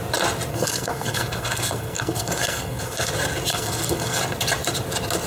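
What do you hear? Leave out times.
Small scissors snipping through paper in a string of short, irregular cuts while an angled corner is cut into a page.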